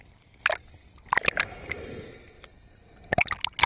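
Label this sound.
water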